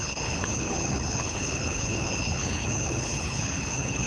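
Night insects, crickets by their sound, chirring steadily as a faint, continuous high-pitched drone at two pitches.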